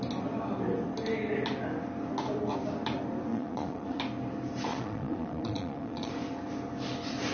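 Computer mouse clicking: a series of short, irregularly spaced clicks while a CAD drawing is being worked, over a faint steady hum.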